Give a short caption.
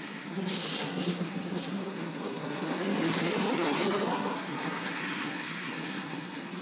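Sea waves breaking and washing over a shingle beach.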